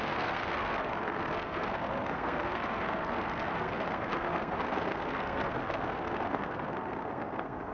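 Steady rushing road noise of a car driving on asphalt, tyre and wind noise together, easing off near the end.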